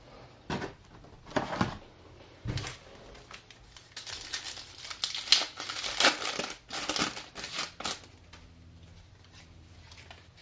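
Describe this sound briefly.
A pack of 1990–91 Pro Set hockey cards being torn open.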